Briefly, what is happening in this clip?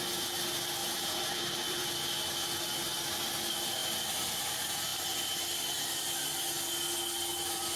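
Large belt-driven sawmill band saw running steadily, its blade cutting lengthwise through a log.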